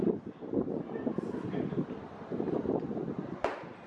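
Background voices chattering, then near the end a single sharp pop as the pitched baseball smacks into the catcher's mitt.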